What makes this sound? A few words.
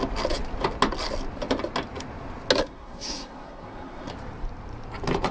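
screwdriver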